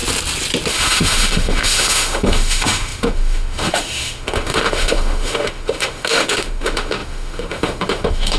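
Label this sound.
shrink wrap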